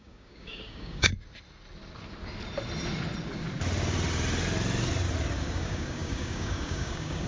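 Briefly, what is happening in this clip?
Bajaj Pulsar 180 motorcycle engine running as the bike pulls away.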